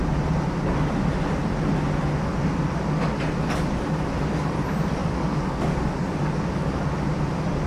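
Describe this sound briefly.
New Orleans Canal Street line streetcar running along its rails, heard from on board as a steady low rumble.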